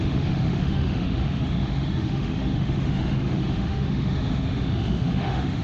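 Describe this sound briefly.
A passenger train running at speed, heard from inside the carriage as a steady rumble and rush.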